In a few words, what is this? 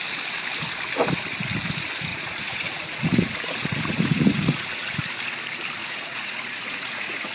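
waterfall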